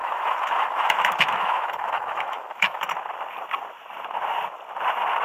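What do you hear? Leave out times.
Wind and choppy water splashing against a fishing kayak, a steady rush with scattered knocks and clicks from gear being handled on deck.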